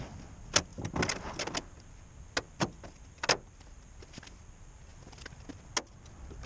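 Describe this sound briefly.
Scattered sharp clicks, taps and knocks, with a few low rumbles, from a stainless sheet-metal door panel being handled and fitted against the snowcat's body.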